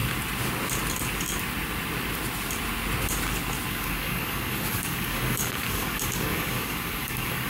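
Metal knitting needles clicking faintly and irregularly against each other as stitches are purled, over quiet room hiss.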